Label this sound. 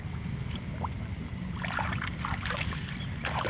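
water splashing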